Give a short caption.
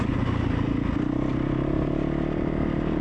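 A motor engine running continuously.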